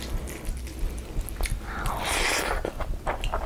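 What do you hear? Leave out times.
Close-miked eating: wet chewing, lip smacks and crunching bites of biryani rice and meat curry eaten by hand, many sharp mouth clicks in quick succession, with a few longer hissing bursts.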